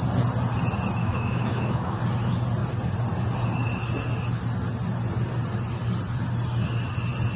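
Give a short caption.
Steady, high-pitched chorus of crickets trilling.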